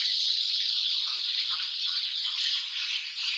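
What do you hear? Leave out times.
Wet ground onion-and-tomato paste hitting hot oil in a frying pan: a loud sizzle that starts suddenly and slowly dies down.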